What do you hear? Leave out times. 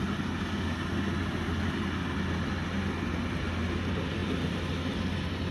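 Kubota combine harvester's diesel engine running steadily, a continuous low drone with machinery noise over it.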